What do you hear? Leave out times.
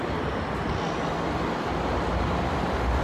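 City street traffic.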